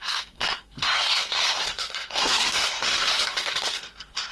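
Plastic Lego Technic beams and pieces rattling and clicking against each other in a clear plastic tub as hands rummage through them, then clattering as the tub is tipped out into a plastic sorting tray.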